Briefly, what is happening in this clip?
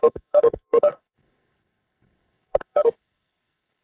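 A voice coming through an online call in short, choppy fragments that cut in and out, too broken up to make out words.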